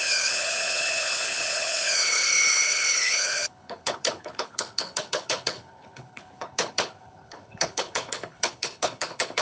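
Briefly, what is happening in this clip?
Cordless drill boring through green bamboo poles, its motor whine dipping and recovering in pitch as it bites, in two long runs. Between and after the runs come series of rapid, evenly spaced knocks.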